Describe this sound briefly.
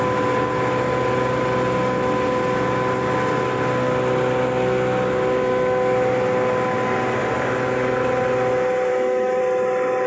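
Red chilli pulverizer grinder running: a loud, steady mechanical whine with a high held tone over a noisy hum.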